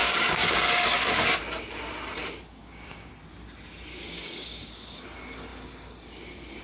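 Samsung DVD player's motorised disc tray closing: a mechanical whirr with a click about half a second in, stopping about one and a half seconds in. A faint steady hum follows.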